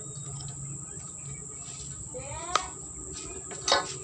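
A plastic seal piece being worked into the end of a metal harvesting-pole pipe: a short rising squeak ending in a click about two and a half seconds in, then a sharper, louder click near the end. Insects trill steadily in the background.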